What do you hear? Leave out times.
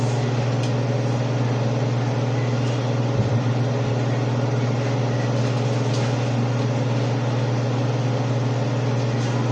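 Steady hum of a vent fan over the stove running.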